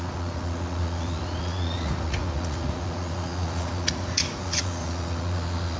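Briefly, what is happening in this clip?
Carving knife slicing into a wooden block, several short, sharp clicks as chips snap off, over a steady low hum.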